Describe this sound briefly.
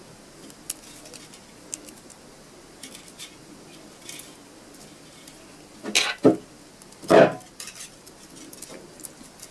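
Small scattered clicks and rustles of glass beads and thin wire being handled while a beaded sepal is wired onto a rose stem.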